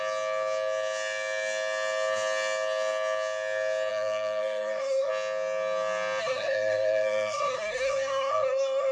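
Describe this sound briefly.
Federal Signal 1000T outdoor warning siren sounding the steady alert signal of a weekly test: a loud continuous tone held at one pitch. Its loudness swells and dips slightly as the rotating head turns.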